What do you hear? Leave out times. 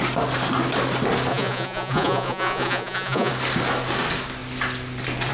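Rummaging in a small cardboard box of roof-rack parts: cardboard and packaging rustling.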